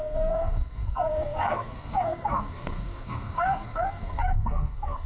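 Beagles baying on a rabbit's trail: a string of bawling, howl-like barks, the first one drawn out and the rest short, about two a second, the sign of hounds running the rabbit's scent.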